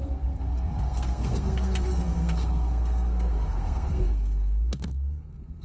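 Steady low rumble of a car heard from inside the cabin in traffic, with a couple of sharp clicks about four and a half seconds in as the phone is handled, after which the rumble drops.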